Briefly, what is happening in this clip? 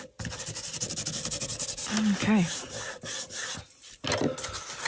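A round foam ink-blending tool dabbed in a tin of colour and rubbed along the edges of paper, with paper being handled and smoothed and irregular knocks of the tool and tin on the table.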